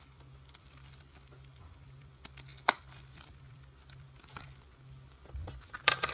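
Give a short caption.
Clear plastic card sleeves and card cases being handled: soft plastic crinkling with a few sharp clicks and knocks.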